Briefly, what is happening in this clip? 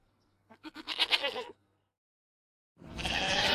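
Sheep bleating.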